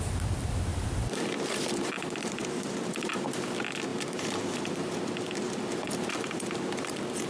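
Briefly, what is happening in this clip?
Clear plastic binder pocket sleeves and paper card sleeves crinkling and rustling as photocards are handled, slid into the pockets and the ring-binder pages turned, with irregular small clicks and taps.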